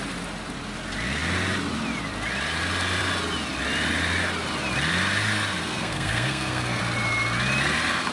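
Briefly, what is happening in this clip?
Small off-road 4x4's engine revving up and falling back several times as it works through deep mud, with a high whine rising and falling along with the revs.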